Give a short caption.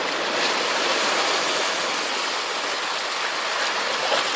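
Sea waves washing against the shore: a steady rush of surf that swells and eases.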